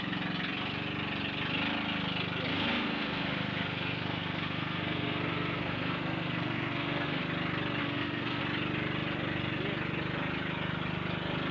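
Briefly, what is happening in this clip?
Engine of a Philippine outrigger boat (bangka) running steadily under way, its pitch wavering slightly, over a rush of water and wind.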